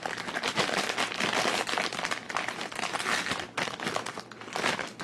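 Crinkling and crackling of a plastic blind bag being torn open and handled by hand, a dense, irregular run of crackles; the bag is tough to tear.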